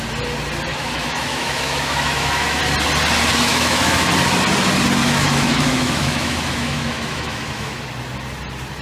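FDNY fire engine's diesel engine running as the truck drives past, swelling to its loudest about four and a half seconds in and then fading away.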